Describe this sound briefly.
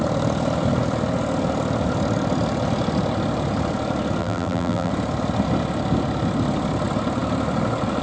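Mahindra 475 DI tractor's four-cylinder diesel engine running steadily under load as it drags cage wheels and a leveling board through paddy mud.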